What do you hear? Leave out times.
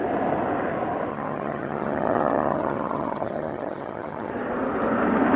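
Jet noise from a Mitsubishi F-2 fighter's single turbofan engine as it turns overhead.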